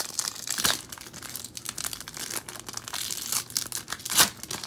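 Foil trading-card pack wrappers crinkling and rustling as cards are handled: a run of quick, sharp crackles, the loudest about four seconds in.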